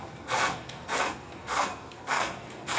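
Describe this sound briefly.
Turning chisel cutting a wooden blank on a cord-driven reciprocating lathe, the blank spinning back and forth.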